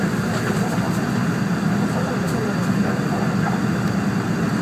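Steady low rumble and hum inside the passenger cabin of an E4 series Shinkansen train moving along a station platform.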